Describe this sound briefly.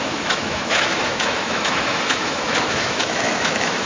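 Lawn sprinkler spraying water with a rapid, steady ticking.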